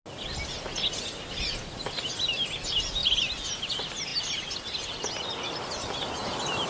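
Many small birds chirping busily over a steady outdoor background hiss, starting abruptly under half a second in after total silence.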